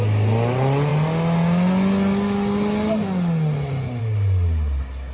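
Off-road vehicle's engine revving: the pitch climbs steadily for about two seconds, holds, then falls back to idle about four and a half seconds in.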